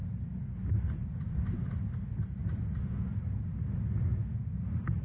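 Low steady rumble of wind and handling on a body-worn camera's microphone, with light footsteps on wooden deck boards; a single knock about half a second in and a sharp click near the end.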